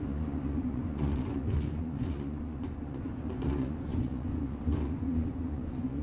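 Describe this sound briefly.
City bus driving, heard from inside the cabin: a steady engine drone with a constant low hum over road rumble, and a few short knocks or rattles.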